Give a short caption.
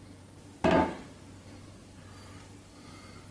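Hard knocks of kitchenware on a counter.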